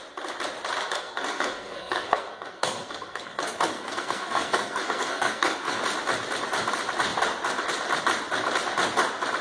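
Irish dance hard shoes of several dancers striking a wooden floor together in a rapid, dense run of clicks and taps that grows busier about three seconds in.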